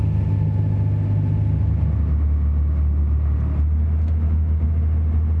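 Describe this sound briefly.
Lobster boat's engine running steadily with a low hum.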